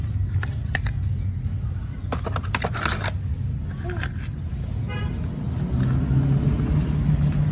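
Small clicks and knocks of plastic toy cars being handled and pulled out of thick mud, coming in clusters about a second in and around two and a half seconds in, over a low steady hum.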